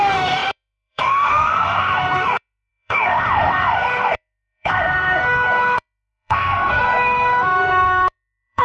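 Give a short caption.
Several fire engine sirens sounding together as a column of fire trucks passes, slow rising-and-falling wails overlapping.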